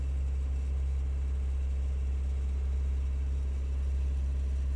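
Sailboat's inboard engine running steadily under way, a constant low drone with no change in speed.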